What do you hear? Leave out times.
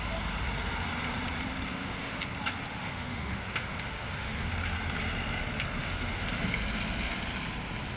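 Cats eating wet food from a plastic tray: faint scattered small clicks of chewing and licking over a steady low rumble.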